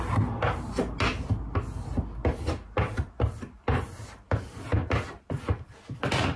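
A small plastic squeegee is swiped in short, quick strokes over vinyl paint mask on an oak board, pressing it flat and pushing out trapped air. It makes a series of irregular scraping rubs, about three a second.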